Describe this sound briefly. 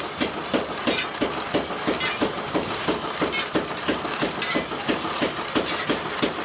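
Bench drill press running as it bores through a layered cleaver handle.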